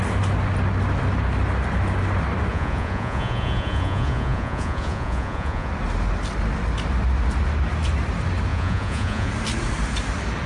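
City street ambience: a steady low rumble of traffic, with faint footsteps on the pavement about once a second and a brief high tone about three and a half seconds in.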